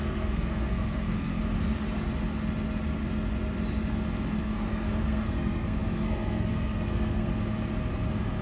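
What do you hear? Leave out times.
A steady low mechanical hum at a constant pitch.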